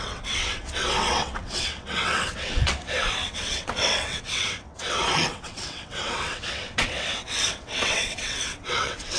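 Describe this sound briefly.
Heavy, rapid breathing and gasps of a man worn out late in a long set of burpees, with a few sharp thumps from his body on the mat.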